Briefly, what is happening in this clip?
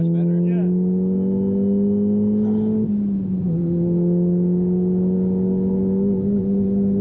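Tuned Mk7 VW Golf GTI's turbocharged 2.0-litre four-cylinder, running about 400 hp on a bigger turbo, pulling hard through the gears, heard from inside the cabin.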